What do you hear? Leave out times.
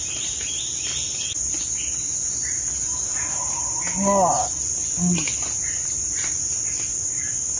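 Steady high-pitched insect chorus in wet tropical forest.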